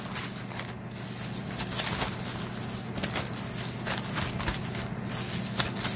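Thin plastic bags of roasted bell peppers rustling and crinkling as they are handled and laid flat on a table, with scattered soft crackles and taps.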